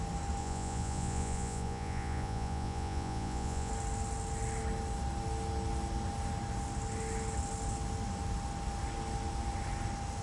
wind turbine Donau Insel, Vienna
silent wind turbine with crickets